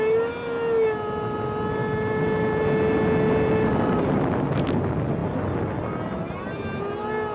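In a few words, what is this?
jet ski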